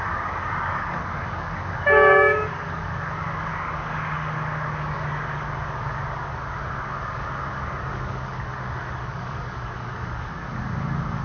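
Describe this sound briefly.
Pacific National NR class diesel-electric locomotives approaching with a freight train, their engines a steady low drone.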